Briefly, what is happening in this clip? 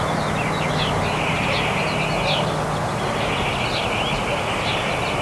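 Small birds chirping and trilling over a steady background hiss.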